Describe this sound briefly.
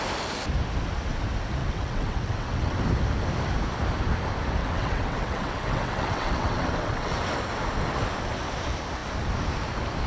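Steady rush of rough surf and breaking waves, with wind buffeting the microphone.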